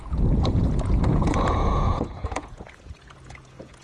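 Wind buffeting the microphone with water sloshing around a kayak, with a few sharp clicks, cutting off abruptly about two seconds in. A quieter stretch follows, with a faint low hum and light handling clicks.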